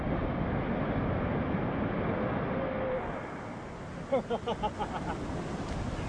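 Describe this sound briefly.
Ocean surf breaking on a beach, with wind rushing over the microphone.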